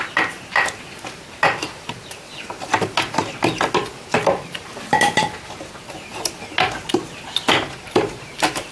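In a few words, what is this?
hammer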